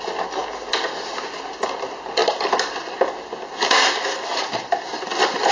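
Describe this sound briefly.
Cardboard packaging being handled and opened: the box flap pulled open and the inner sleeve and clear plastic tray slid out.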